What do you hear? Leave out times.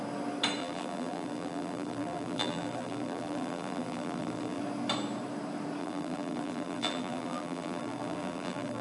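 Steady electric hum from the heat gun and the rig's drive.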